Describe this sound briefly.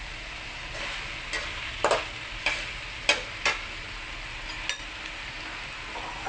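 Pork, carrot, onion and mushrooms sizzling steadily in a metal wok, with irregular sharp clinks and scrapes as a metal spatula stirs and turns them against the pan.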